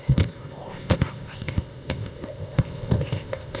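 Football being kicked and passed on an artificial-turf pitch: a string of sharp, unevenly spaced thuds, the loudest about three seconds in.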